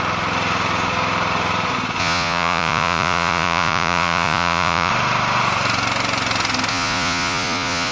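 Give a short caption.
Engine of a burial vault handler rig running steadily.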